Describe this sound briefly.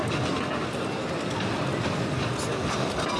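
Alstom TFS tram running on the rails: a steady rumble with sharp, irregular clacks from the wheels.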